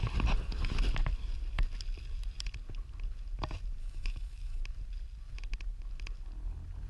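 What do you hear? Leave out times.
Wind buffeting an action camera's microphone as a low rumble, with scattered clicks and crackles from the camera being moved.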